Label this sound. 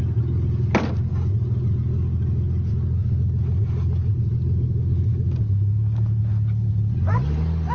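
car engine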